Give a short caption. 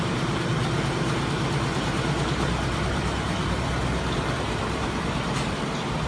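Home-built flywheel-and-crankshaft machine driven by a 12 V electric motor, running steadily: a continuous mechanical hum and whir from the motor, spinning flywheel and crank linkages.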